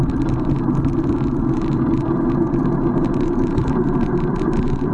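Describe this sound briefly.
Dull, steady road noise from a fatbike rolling downhill on asphalt: its wide tyres humming on the road, mixed with wind rushing over the handlebar-mounted action camera's microphone.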